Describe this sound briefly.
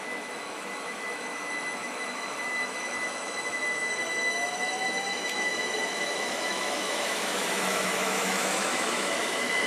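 Southern Class 377 Electrostar electric multiple unit pulling away and accelerating, its traction motors giving a whine that rises steadily in pitch.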